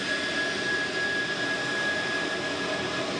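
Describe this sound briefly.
Mitsubishi CRJ-200LR regional jet during engine start: the steady whine and rumble of its GE CF34 turbofans and auxiliary power unit.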